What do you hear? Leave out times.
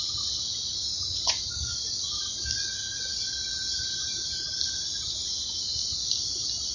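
Steady high-pitched insect chorus, crickets chirring without a break.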